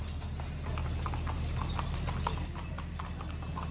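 A horse's hooves clip-clopping at a walk on brick paving, a few irregular steps a second, over a steady low hum.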